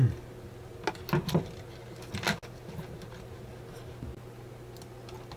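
A few sharp clicks and knocks, three close together about one and a half seconds in and a louder one near two and a half seconds, as multimeter test probes are handled and set down on the workbench, over a steady low hum.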